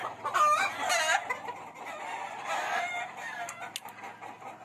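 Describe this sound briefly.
Game-farm roosters crowing, with hens clucking in between.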